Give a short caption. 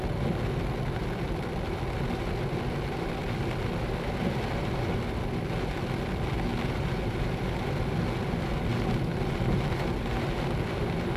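Steady car cabin noise while driving on a wet road in rain: engine and tyre hiss with rain on the windscreen, picked up by the dashcam inside the car.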